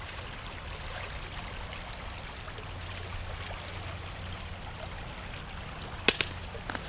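Shallow creek water flowing over a pebbly bed, a steady low rush. Two short sharp clicks come near the end.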